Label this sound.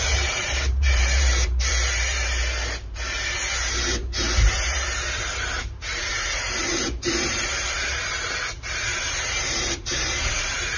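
spray adhesive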